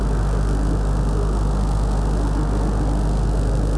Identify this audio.
Sound effects > Other mechanisms, engines, machines
Powerline Humming Loop
A loop I made from recording a humming, sizzeling Powerline. Recorded with my Tascam DR40X. Edited with heavy compression and some EQing. In the Background are noises from vehicles and some flying airplanes.